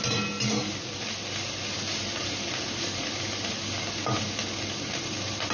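Prawn heads and shells frying in mustard oil in a metal kadai, sizzling steadily while a metal spatula stirs them. The spatula knocks against the pan a few times, the last knock near the end setting the pan ringing briefly.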